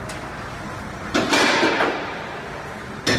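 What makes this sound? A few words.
furniture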